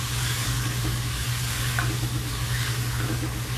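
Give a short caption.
Mutton sizzling in oil in a pressure cooker while it is stirred and scraped with a wooden spoon: bhuna over high heat, the water cooked off and the oil separating from the masala. A steady low hum runs underneath.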